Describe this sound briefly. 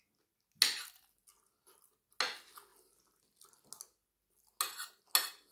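Close-up eating sounds.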